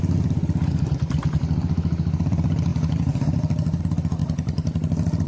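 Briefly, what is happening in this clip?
Motorcycle engine running loud and steady at low speed, without pauses or big changes in revs.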